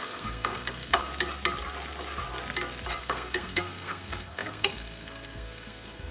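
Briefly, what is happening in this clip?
Sliced red onion sizzling and frying in hot oil in a nonstick pan, with the small clicks and taps of a wooden spoon stirring.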